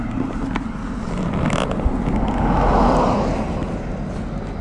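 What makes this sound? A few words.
motorcycle engine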